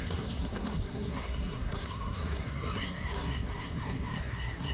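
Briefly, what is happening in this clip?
Birds calling.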